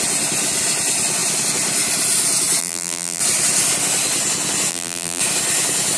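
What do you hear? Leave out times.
A small horizontal diesel engine and a piston air compressor running steadily, under the continuous loud hiss of a wet sandblasting nozzle spraying.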